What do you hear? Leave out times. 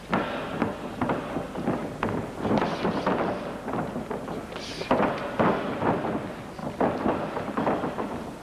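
Arena crowd noise: a steady din of spectators with scattered shouts and calls.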